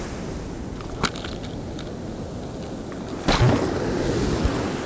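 Ocean surf washing and wind on the microphone, with a sharp click about a second in. About three and a half seconds in comes a loud thump, and after it a louder, low, muffled churning.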